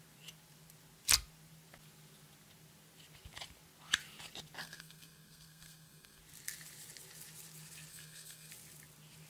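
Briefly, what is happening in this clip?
Scattered sharp clicks and taps of plastic makeup containers and a glitter bottle against a glass baking dish, a few of them louder.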